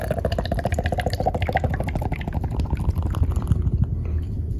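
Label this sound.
beer pouring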